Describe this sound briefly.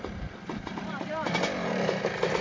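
Yamaha YZ250 two-stroke dirt bike engine running, its pitch rising and falling as it is revved, with some sharp knocks over it.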